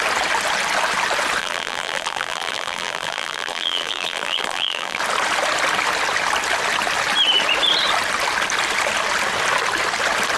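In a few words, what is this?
stream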